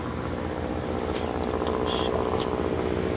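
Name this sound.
boat engine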